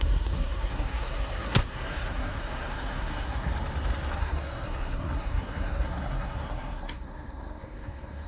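A motorcycle engine running, under a heavy low rumble of wind on the microphone, with a steady high insect drone above it. One sharp click comes about two seconds in.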